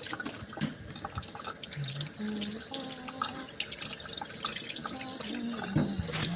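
Tap water running into a stainless steel sink and splashing over beef ribs as they are rinsed by hand, with two sharp knocks, about half a second in and near the end.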